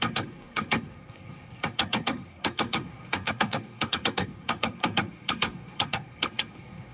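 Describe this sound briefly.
Ratchet wrench clicking in short runs of several quick clicks, run after run with brief pauses, as it is swung back and forth to loosen a bolt.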